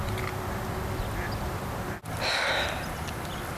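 A short, sharp breath out through the nose, like a scoff or sigh, about two and a half seconds in, over a steady low outdoor background rumble.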